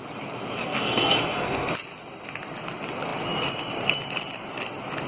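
Plastic packaging crinkling and rustling as hands peel open a postal mailer and handle the clear inner bag, with many small crackles.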